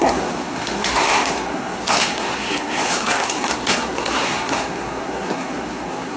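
Cardboard flaps and thick pages of a lift-the-flap board book being flicked open and turned by small hands: a string of sharp taps, clicks and short rustles, the loudest about two seconds in, dying away in the last couple of seconds.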